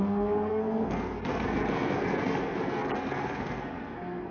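VW Golf R's turbocharged four-cylinder revving up with a rising note through its aftermarket exhaust. After about a second it gives way to roughly three seconds of loud, rough exhaust noise with crackles and pops. The engine note returns near the end.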